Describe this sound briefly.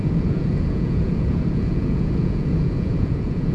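Steady low rumble inside an Airbus A320's cabin as the airliner taxis slowly with its engines at idle.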